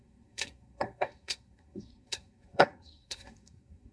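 Hand tools clicking and tapping against metal under the car, about ten sharp clicks at irregular intervals.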